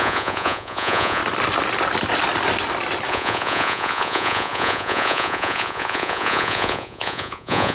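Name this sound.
plastic bag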